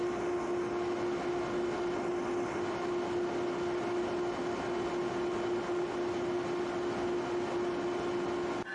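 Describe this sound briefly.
Amtrak ACS-64 electric locomotive standing at the platform, its equipment giving a loud steady hum.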